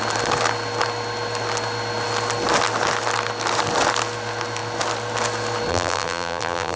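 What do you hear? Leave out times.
Bissell Purple Helix vacuum running steadily through its dusting brush tool.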